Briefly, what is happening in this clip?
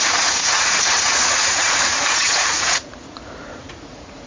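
Compressed air hissing steadily as it is blown into a laptop keyboard's key socket to dislodge debris.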